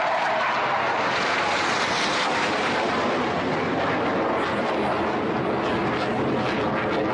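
Jet aircraft flying past overhead: a loud, steady roar, with a pitched whine sliding down just at the start as it passes.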